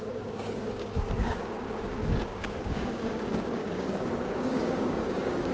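Honeybee colony buzzing steadily, many bees in flight around an opened hive. A few short wooden knocks as a hive box is set in place, the sharpest near the end.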